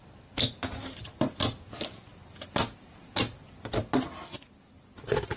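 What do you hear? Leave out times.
Pressed eyeshadow being scraped out of its palette pans with a spatula and crushed into slime.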